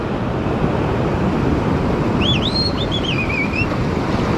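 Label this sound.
river water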